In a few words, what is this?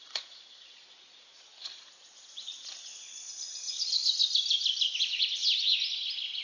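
songbird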